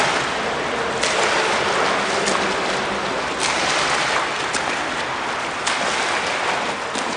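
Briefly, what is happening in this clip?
A swimmer doing front crawl, arms slapping into and pulling through the water, making repeated splashes in a steady stroke rhythm.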